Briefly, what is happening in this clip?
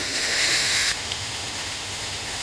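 Chicken pieces frying in ghee in a karahi, sizzling steadily while a wooden spatula stirs them.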